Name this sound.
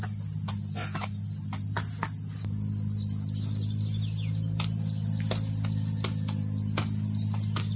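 rooster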